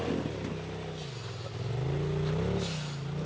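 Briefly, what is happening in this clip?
Off-road side-by-side engines, a Polaris RZR among them, revving in repeated rising and falling surges as they climb steep, rocky ground, with occasional sharp knocks.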